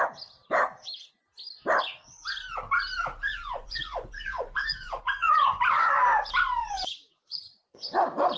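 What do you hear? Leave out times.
Dogs barking in a string of short, separate calls.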